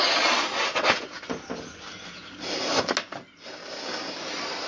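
Sakai Takayuki VG10 Damascus santoku slicing through a sheet of printer paper held up by one corner: a rustling, papery hiss with a couple of crisp ticks about one and three seconds in. The cut goes through without trouble, the sign of a sharp edge.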